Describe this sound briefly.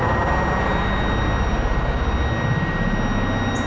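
Mack front-loader garbage truck's engine running while the truck stands still, with a thin steady high whine over it.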